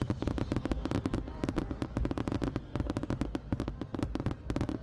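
Fireworks bursting: a dense run of sharp pops and crackles, several a second, over a low rumble.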